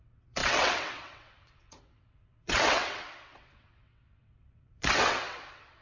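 Three single shots from a suppressed B&T APC9 9mm carbine, about two seconds apart. Each shot has a long echoing decay off the walls of the indoor range.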